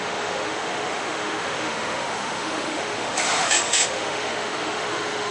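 Steady running noise of a semi-truck, an even hum with faint steady engine tones. About three and a half seconds in come three short bursts of hiss, and a brief click follows near the end.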